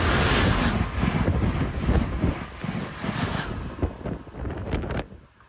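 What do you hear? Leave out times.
An Amtrak Acela high-speed electric train passes close by at speed.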